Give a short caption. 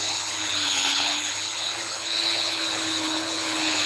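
Electric power tool running continuously.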